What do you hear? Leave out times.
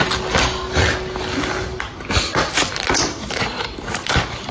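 Plastic snack packaging crinkling and crackling as a potato-chip bag is opened and a foil-wrapped wafer is pulled from a torn cardboard box.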